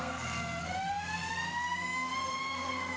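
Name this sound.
siren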